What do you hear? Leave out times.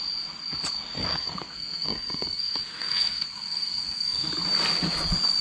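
Night insect chorus, crickets or katydids, holding one steady high-pitched note, with scattered short rustles and knocks over it.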